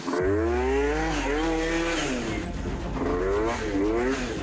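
Yamaha Jog scooter's small engine revving up and down while riding, its pitch rising and falling about four times as the throttle is opened and eased off.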